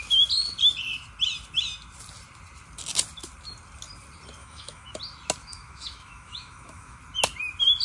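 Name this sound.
birds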